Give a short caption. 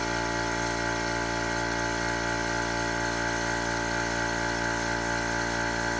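Senco PC1010 1-gallon, half-horsepower oil-free air compressor running steadily: an even, unchanging motor-and-pump hum with a higher whine, at about 83 dB.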